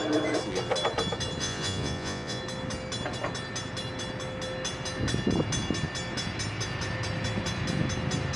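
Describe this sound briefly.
Horn of an approaching diesel commuter train, heard from a distance.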